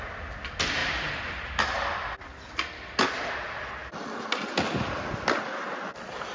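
Skateboard wheels rolling on a smooth concrete skatepark floor, broken by a series of sharp pops and clacks as the board is snapped and lands, and a grind along the edge of a box near the end.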